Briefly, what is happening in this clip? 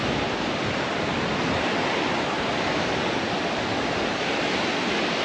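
Surf breaking and washing up a sand beach, a steady rushing wash.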